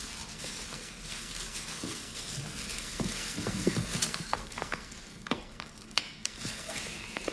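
Plastic-gloved hands gripping and pulling apart a large boiled lobster: gloves crinkling and shell creaking, with scattered sharp clicks and cracks, more of them in the second half.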